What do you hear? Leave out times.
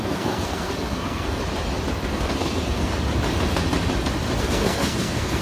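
Freight cars of a long CN freight train (tank cars, lumber-laden flatcars, boxcars) rolling past close by: a steady, loud rumble and clatter of steel wheels on the rails.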